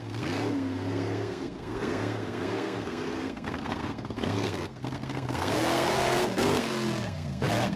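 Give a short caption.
Monster truck engine revving hard and falling back over and over as the truck drives and turns on dirt, its pitch climbing and dropping many times.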